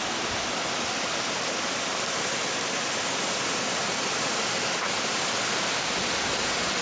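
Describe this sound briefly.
Steady hiss of volcanic fumaroles venting steam from the crater floor.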